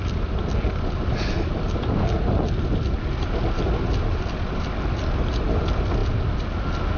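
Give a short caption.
Wind buffeting an action camera's microphone with tyre rumble on asphalt during a fixed-gear bicycle ride, steady throughout, with a faint thin whine that comes and goes and scattered light clicks.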